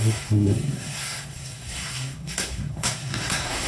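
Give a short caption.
Cordless drill driving a screw into an aluminium ceiling trim strip.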